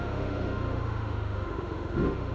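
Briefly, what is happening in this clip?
Zontes U125's 125 cc single-cylinder engine.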